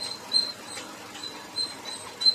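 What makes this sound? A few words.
animal call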